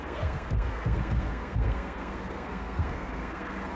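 Dull low thuds of computer keyboard keys being typed, about five quick ones in the first two seconds and one more about three seconds in, over a steady low hum.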